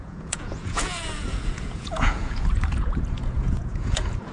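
Steady low wind-and-water rumble around a small fishing boat, with a few sharp clicks and a couple of short chirping calls.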